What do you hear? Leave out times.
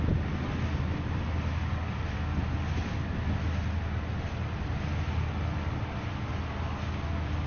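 Speedboat engine running steadily under way, a low drone, with wind on the microphone and water rushing past the hull.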